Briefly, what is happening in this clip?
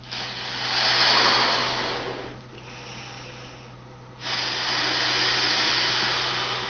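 A person blowing up a rubber balloon by mouth.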